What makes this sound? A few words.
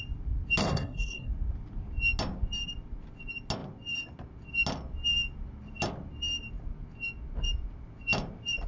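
window blinds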